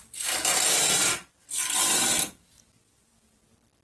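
Two bursts of rubbing or scraping noise close to the microphone, each about a second long, the second a little shorter.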